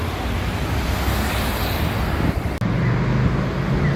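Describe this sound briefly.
City street traffic: motor vehicles driving past close by.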